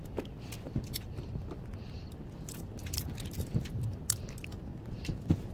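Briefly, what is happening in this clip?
Garlic cloves peeled by hand over a steel bowl of water: papery skins crackling and rustling.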